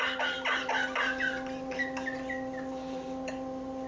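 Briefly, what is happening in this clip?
Two women laughing helplessly.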